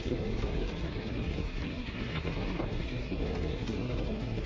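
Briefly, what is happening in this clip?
A small outboard motor runs steadily.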